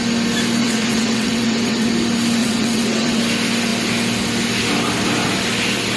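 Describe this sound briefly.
Mikron VCE 500 vertical machining center running a program with its spindle turning: a steady machine hum with a strong steady tone that breaks off briefly and comes back several times.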